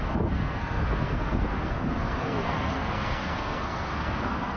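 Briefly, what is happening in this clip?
Wind buffeting the microphone over the steady noise of road traffic passing by.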